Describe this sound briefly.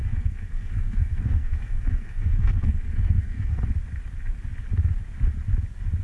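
Wind buffeting a bike-mounted camera microphone on a fast downhill ride, a heavy uneven rumble, with scattered clatters and knocks as the mountain bike rattles over a rough gravel and rock road.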